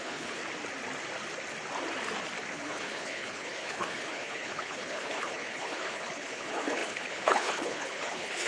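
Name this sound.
running water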